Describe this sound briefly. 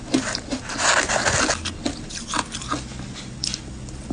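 Close-miked crunching and chewing of ice dusted with matcha powder, in bursts of rapid crisp crunches with short pauses between bites.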